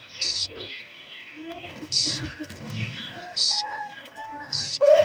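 Parrot chicks calling: short raspy squawks roughly every one and a half seconds, with a louder, lower call near the end.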